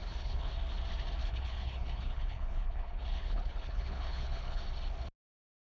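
Steady rush of wind buffeting the microphone over tyre-on-asphalt road noise from a moving follow car, cut off abruptly to total silence about five seconds in.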